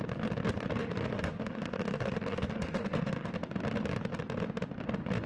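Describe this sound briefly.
Finale of an aerial fireworks display: a dense, continuous barrage of shells bursting and crackling.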